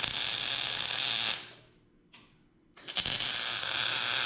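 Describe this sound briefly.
MIG welder arc crackling steadily as a bead is run on a steel axle housing's spring perch.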